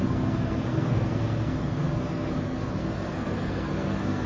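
Steady low mechanical rumble and hum.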